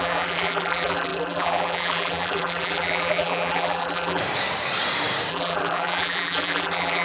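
Several electric RC off-road cars racing together: overlapping high-pitched motor whines that rise and fall as the cars accelerate and brake, over a steady rush of tyre noise.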